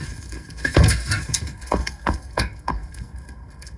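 Demolition of an old brick wall with a hammer: one heavy thud about a second in, then four lighter knocks about a third of a second apart, as bricks are struck and knocked loose.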